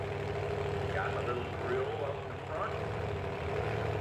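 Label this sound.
race car engine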